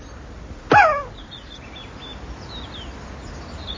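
A sudden short cry from a person about a second in, falling in pitch, followed by faint birdsong chirping.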